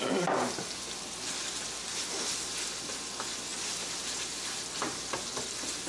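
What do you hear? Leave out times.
Ground meat sizzling in a frying pan on a gas burner while it is stirred with a spatula. A few sharp knocks stand out.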